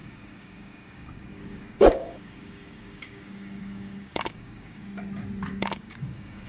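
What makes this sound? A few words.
injection moulding machine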